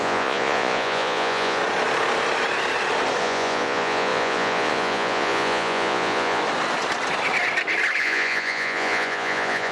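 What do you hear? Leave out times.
A racing kart's engine runs hard at close range under heavy wind rush, its pitch slowly rising and falling through the lap.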